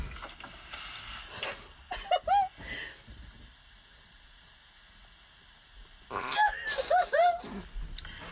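A person laughing in short, high-pitched squealing bursts, in two bouts about two and six and a half seconds in, with a quiet stretch between.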